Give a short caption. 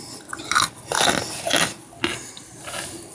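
Chunks of microwaved cornstarch bitten and chewed, giving irregular crisp crunches.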